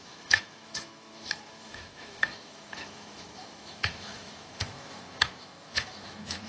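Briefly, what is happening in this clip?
Kitchen knife slicing red chillies on a wooden cutting board.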